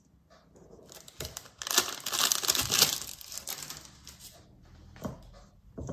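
Paper crinkling as cubed butter is tipped off its paper wrapper into a steel bowl of flour, loudest about two seconds in. Near the end come two soft knocks as hands start working the butter into the flour.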